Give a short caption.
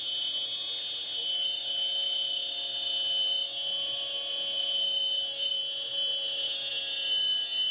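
High-pitched whine of a radio-controlled Airwolf scale model helicopter's engine and rotor, played back through computer speakers from two videos at once, so two whines at slightly different pitches overlap.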